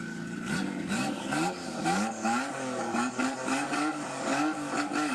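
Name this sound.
car engine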